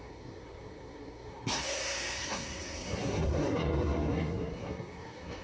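Seibu 2000 series train's pneumatic door gear: a sudden sharp hiss of air about a second in, then heavy rumbling thumps as the doors slide, and a shorter thud near the end.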